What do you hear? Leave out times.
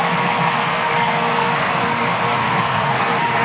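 Stadium crowd cheering steadily after a home-team goal in a women's professional soccer match, an even wash of many voices with no single voice standing out.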